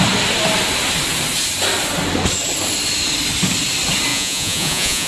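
Automatic rotary premade-pouch packaging machine running: a steady hiss with a few sharp clicks, two of them about one and a half and two seconds in.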